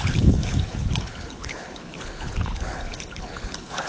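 A hooked brown trout splashing and thrashing at the surface as it is played toward the net, with wind rumbling on the microphone in gusts, strongest in the first second.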